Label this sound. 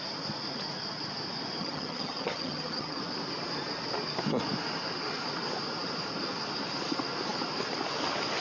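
insects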